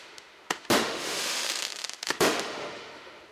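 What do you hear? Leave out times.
Russkaya Pirotekhnika PC7077 'УПС' 19-shot, 1.1-inch consumer fireworks cake firing.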